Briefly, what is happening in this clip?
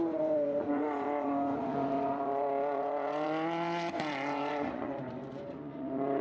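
Race car engines under hard acceleration. Their pitch climbs and drops back in steps as the cars shift gears.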